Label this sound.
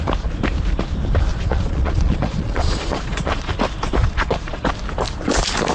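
footsteps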